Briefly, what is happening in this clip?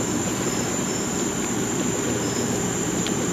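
Night insect chorus.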